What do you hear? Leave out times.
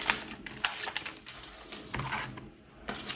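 Hands unboxing a small device: scattered light clicks, taps and brief rustles of packaging and plastic parts.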